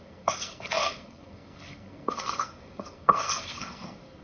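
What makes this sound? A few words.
spatula stirring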